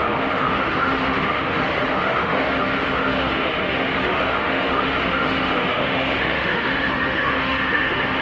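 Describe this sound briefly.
Electric concrete mixer running steadily, its drum turning a damp sand-and-cement dry mortar mix that tumbles inside while a hose sprays water in. A steady motor hum sits under a dense, gritty rush that never lets up.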